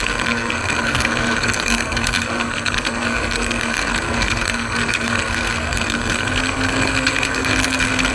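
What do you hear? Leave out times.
Motors of a radio-controlled Airbus A380 model in flight, heard from a camera on its tail: a steady whine over rushing air, stepping up and down in pitch with the throttle.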